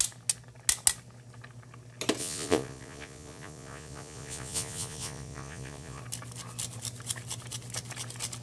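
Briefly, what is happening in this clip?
A pot of mung bean soup simmering with a fine steady bubbling and a low hum.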